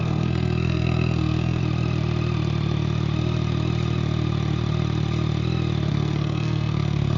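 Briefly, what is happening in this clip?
Yamaha MT-09 SP's three-cylinder engine idling through an Akrapovic exhaust with its db-killer baffle removed.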